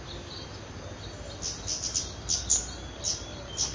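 Scarlet-headed flowerpecker calling: a run of sharp, very high chip notes, several a second, beginning about one and a half seconds in, with a few fainter thin notes before.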